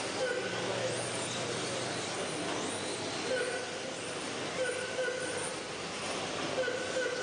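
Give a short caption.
Electric RC touring cars with 13.5-turn brushless motors racing round the track, their motors making high whines that rise and fall with the throttle over the steady hiss of tyres on carpet.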